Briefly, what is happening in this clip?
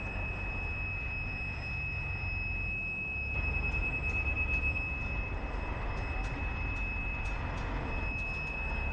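Caterpillar D8H crawler bulldozer moving under its own power.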